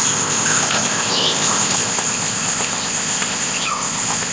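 Insects trilling steadily at a high pitch, with a few short bird chirps scattered over it.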